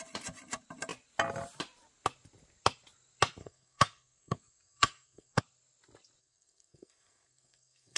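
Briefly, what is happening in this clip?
Bamboo being worked by hand.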